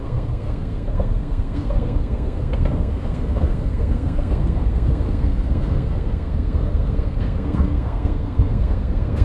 essen, flachsmarkt, book store
In einer großen Buchhandlung. Fahrt durch die Abteilungen mit der Rolltreppe.
Inside a big book store in the morning. Driving through the departments on moving staircases.
Projekt - Stadtklang//: Hörorte - topographic field recordings and social ambiences